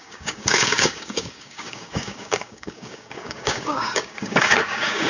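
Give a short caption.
Cardboard shipping box being opened by hand: tearing and rustling in several short bursts.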